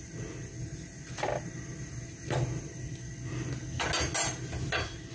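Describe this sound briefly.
Scattered light clicks and knocks as toasted burger bun halves are turned over by hand on a hot tawa.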